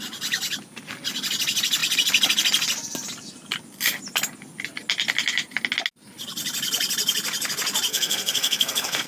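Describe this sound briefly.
A hand saw and a knife blade working green bamboo: two long stretches of fast rasping as the blade cuts and scrapes the cane, broken by sharp clicks and knocks of the bamboo pieces.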